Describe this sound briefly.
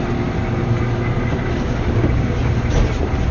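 Steady low electrical hum of a 189-series electric train standing at a station platform.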